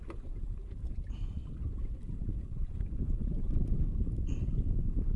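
Wind buffeting the microphone, a fluctuating low rumble that grows louder from about three and a half seconds in, with a few faint light clicks.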